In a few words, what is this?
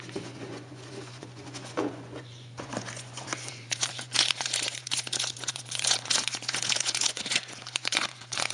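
card pack wrapper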